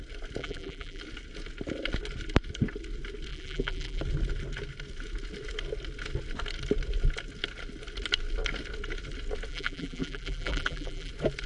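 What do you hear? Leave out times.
Underwater ambience picked up by an action camera's microphone: a steady muffled water rush with many scattered sharp clicks and crackles.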